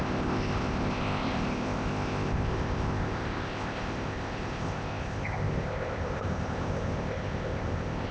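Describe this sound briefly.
City street traffic noise, steady.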